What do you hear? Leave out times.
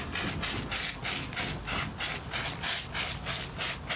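Intelagard Viper backpack fire extinguisher spraying extinguishing solution onto burning tyres.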